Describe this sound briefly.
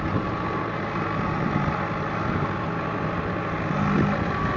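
Diesel engines of a Massey Ferguson 1035 DI tractor and a JCB 3DX backhoe loader running at work.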